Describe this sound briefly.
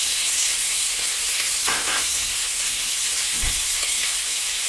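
Sliced onions with turmeric frying in oil and ghee in an aluminium pressure cooker: a steady sizzle, with a spatula scraping and knocking against the pot.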